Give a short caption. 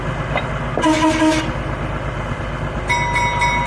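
A 1948 GE 25-ton diesel switcher running and moving along the track with a coupled steam locomotive.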